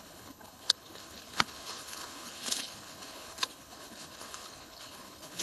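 Dry leaf litter and twigs crackling and snapping a few times, sharp snaps spaced about a second apart, over a steady outdoor hiss.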